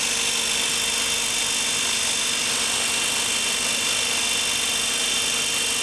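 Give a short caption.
Thunder Tiger Raptor E720 electric RC helicopter hovering: a steady whine from the motor and drive gears over the rush of the rotor blades, holding level throughout.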